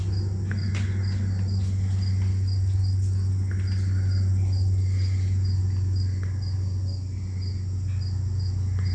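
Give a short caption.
An owl hooting from the trees, over a rapid, evenly pulsing insect chorus and a steady low hum.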